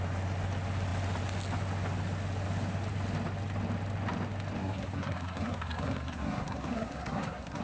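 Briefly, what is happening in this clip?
A railway snow-plow train ploughing through deep snow: a steady low drone from its drive, under a dense hiss and crackle of snow being pushed and thrown by the blade.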